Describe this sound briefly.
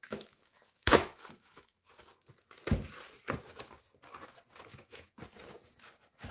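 Cardboard shipping box being torn open by hand: cardboard and tape ripping in a series of short bursts with crinkling.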